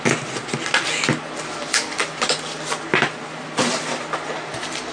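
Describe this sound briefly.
Trading cards and rigid plastic card holders being handled on a tabletop: a run of small clicks, taps and rustles.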